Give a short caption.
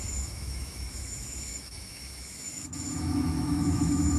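Night insects.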